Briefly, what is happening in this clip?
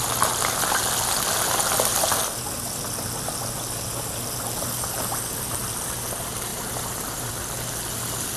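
Battered chicken pieces frying in a skillet of hot oil.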